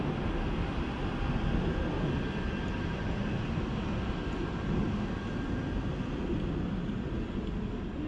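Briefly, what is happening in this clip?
Steady low outdoor rumble with no clear single source.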